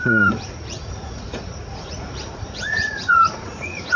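Campo troupial (concriz) giving short whistled call notes, four times, the first and last the loudest. Quick, thin falling chirps of small birds and a steady high tone run beneath.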